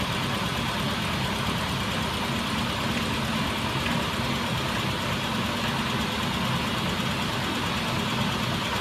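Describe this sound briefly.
Homemade magnet-driven crankshaft machine running steadily, its flywheel and crankshaft turned by a small 12-volt DC electric motor: a continuous, even mechanical whir.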